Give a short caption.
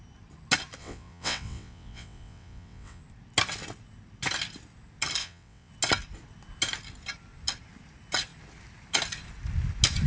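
A long-handled garden hoe chopping into soil again and again, sharp strikes with a slight metallic ring.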